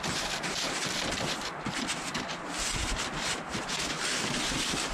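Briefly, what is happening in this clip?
Light metal stovepipe chimney sections being handled and fitted together: irregular clinks and knocks.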